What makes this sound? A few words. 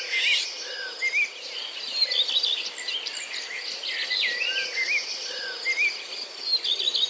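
birds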